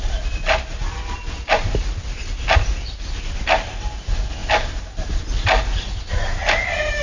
Shueilin Township, Yunlin - Clock
Clock, Rode NT4+Zoom H4n
雲林縣(Yunlin County), 中華民國, 14 January 2012, 06:45